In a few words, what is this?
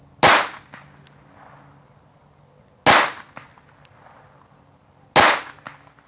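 pistol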